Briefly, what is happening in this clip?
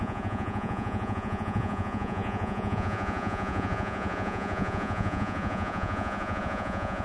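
Flight-line equipment engine idling with a steady hum and a few constant tones.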